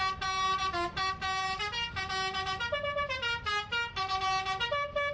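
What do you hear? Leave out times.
A tour bus's basuri telolet horn plays a long tune of quick notes stepping up and down.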